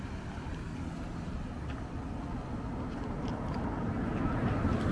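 Street traffic: a steady hum of passing cars, rising a little toward the end.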